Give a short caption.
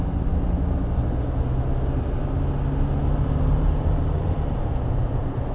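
Car engine and tyre noise heard inside the cabin while driving steadily along a road: a steady low hum.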